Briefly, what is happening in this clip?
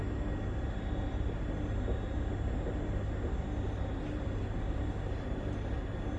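Newag 19WE electric multiple unit heard from inside the car while running: a steady rumble of wheels and running gear on the track, with a faint steady whine over it.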